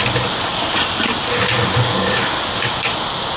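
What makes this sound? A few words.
sewer camera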